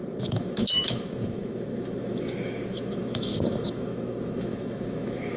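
Handling noise as a phone camera is set up by hand: a quick cluster of sharp clicks and clinks about half a second in and another tap about three and a half seconds in, over a low steady hum.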